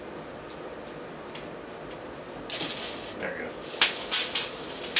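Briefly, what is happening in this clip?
Compressed-air blow gun pushed into an oil fitting of a Bridgeport milling machine, blowing air through a way-oil passage that had been clogged with old grease.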